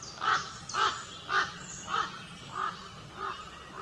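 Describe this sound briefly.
A group of common ravens calling as they wheel overhead.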